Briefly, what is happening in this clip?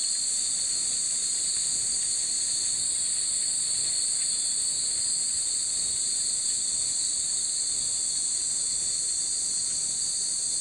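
A dense, steady, high-pitched chorus of insects singing on a summer night, unbroken throughout.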